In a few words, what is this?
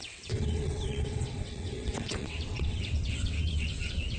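bird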